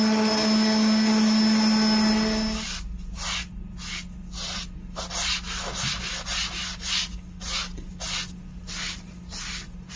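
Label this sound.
orbital sander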